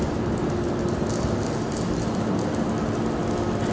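Steady background hiss with a faint low hum underneath and no distinct events.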